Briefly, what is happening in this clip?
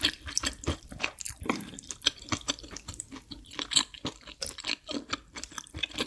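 Close-miked chewing of a crispy deep-fried cheese pork cutlet, with dense crunching of the breaded crust.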